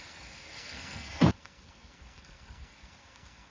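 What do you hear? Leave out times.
Rain falling, a steady patter.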